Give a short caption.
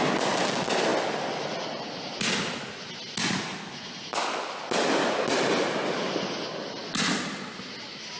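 Aerial fireworks bursting: sharp bangs, each trailing off in an echo.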